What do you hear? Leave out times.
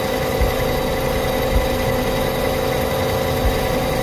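Metal lathe cutting a steel bushing: the machine runs with a steady hum and whine while the tool shears off a continuous hissing chip.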